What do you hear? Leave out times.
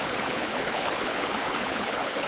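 Shallow river flowing over a stony riffle: a steady, even sound of running water.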